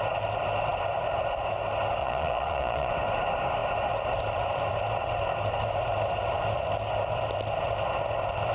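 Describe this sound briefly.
Steady rush of wind and tyre noise from a road bicycle descending fast, heard on a camera mounted on the bike.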